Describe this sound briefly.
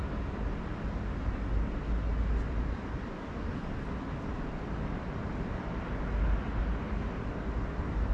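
Steady background noise: an even hiss with an uneven low rumble underneath, no distinct events.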